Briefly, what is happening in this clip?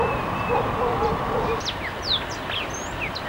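Honeybees humming steadily and faintly from nearby hives, under many short, quick falling chirps of birds calling all through.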